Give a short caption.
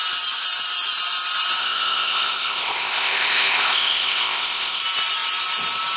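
Electric angle grinder with an abrasive disc grinding rust off a steel hatchet head: a steady high whine with a harsh hiss, the pitch wavering as the disc is pressed against the metal.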